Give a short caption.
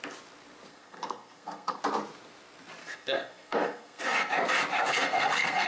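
Light knocks and rubs of a wooden handscrew clamp's jaws being adjusted.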